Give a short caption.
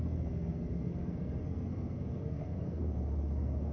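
Diesel engine and ZF Ecolife automatic gearbox of a MAN Lion's City LE city bus heard from inside the passenger cabin while driving. The engine note steps up and down several times as the gearbox changes gear.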